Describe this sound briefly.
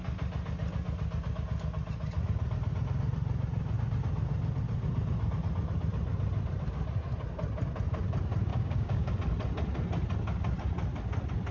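Diesel engine of a loaded three-wheeled công nông dump truck running as the truck drives slowly past, with a rapid, even beat.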